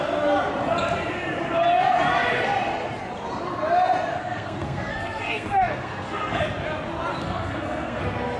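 Basketball dribbled on a hardwood gym floor during live play, with players' and spectators' voices and shouts echoing in a large gym; the shouts are loudest about one and a half and three and a half seconds in.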